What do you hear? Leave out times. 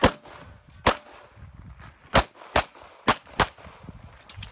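Handgun shots fired rapidly in strings of two to five, broken by short pauses as the shooter moves between positions, with steel targets clanging and ringing when hit.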